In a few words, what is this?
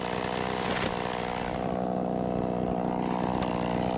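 chainsaw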